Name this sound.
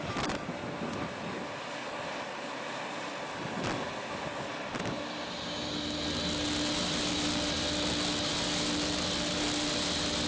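arc welder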